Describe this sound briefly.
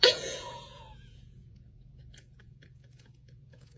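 A cat moving and pawing inside a crinkly fabric cat tunnel.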